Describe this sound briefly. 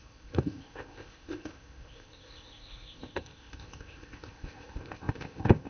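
Screwdriver working the screw terminals of a car amplifier while a wire is fed into the terminal block.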